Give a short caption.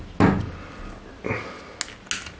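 Steel parts of a 1917 Artillery Luger (Lange Pistole 08) being taken apart by hand and set down on a rubber mat: irregular small metallic clicks, scrapes and clinks, with a few louder knocks spread through.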